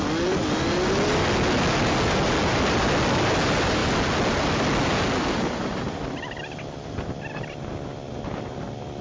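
Honda CG125 single-cylinder four-stroke engine running on the move, under a loud rush of wind and road noise that lasts about six seconds and then drops away to the steady engine note. A few short, high warbling chirps come after the rush dies down.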